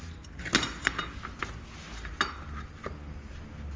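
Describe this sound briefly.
Light metallic clinks and knocks of bicycle parts and tools being handled during hub-motor wheel work.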